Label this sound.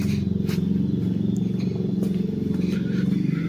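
footsteps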